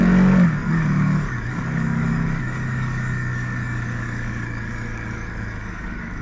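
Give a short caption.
Riding noise from a moving motorcycle.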